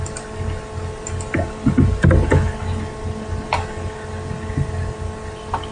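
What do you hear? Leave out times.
Scattered computer keyboard and mouse clicks.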